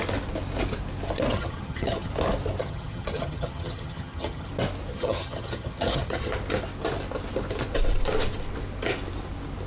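Scattered small clicks, taps and rustles of a shiny toy packaging box being handled and closed up, with a louder bump about seven and a half seconds in.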